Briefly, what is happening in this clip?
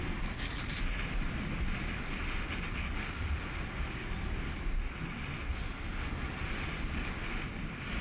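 Wind rushing over the microphone together with the hiss and scrape of sliding fast over crusty snow on a downhill run.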